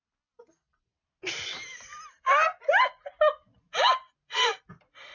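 A sudden shout of "boo" about one and a half seconds in, then a girl's high-pitched laughing in short, loud bursts that swoop up and down in pitch.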